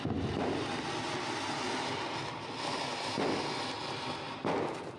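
Ground fountain firework (anar) hissing steadily as it sprays sparks, with a few sharp cracks on top; the hiss dies down near the end.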